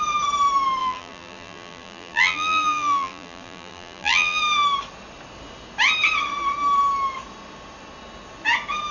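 A domestic cat meowing five times, each meow jumping up in pitch and then sliding slowly down, about every two seconds.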